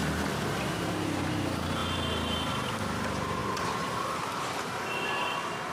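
Street background noise: a low rumble of traffic that fades out about halfway through, faint short high chirps, and a single sharp click just before the four-second mark.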